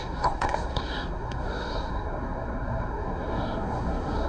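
A few light clicks and ticks as bread-bait tackle is handled, the loudest about half a second in, then a quiet outdoor background with a faint high bird chirp late on.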